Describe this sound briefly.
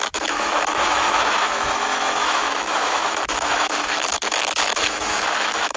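Wind rushing over the microphone of an action camera mounted with no protective casing on a moving motorcycle. It is a loud, steady, storm-like rush that largely drowns out the engine, broken by a few brief dropouts.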